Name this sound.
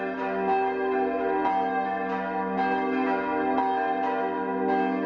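church bells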